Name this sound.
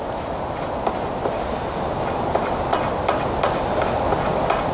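mount bolts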